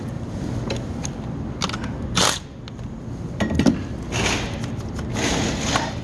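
A car battery's positive terminal clamp being wiggled left and right on its post after its nut is loosened: scattered metal clicks at first, then several scraping bursts as it works free.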